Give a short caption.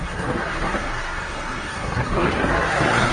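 Wind buffeting the microphone: a steady rushing rumble that swells louder in gusts.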